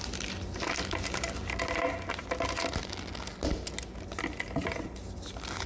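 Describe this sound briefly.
Blocks of dyed gym chalk crushed and crumbled by hand: a continuous dry, crunchy crumbling with many irregular sharp cracks as pieces break apart.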